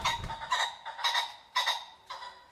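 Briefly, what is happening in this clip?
Common pheasant cackling.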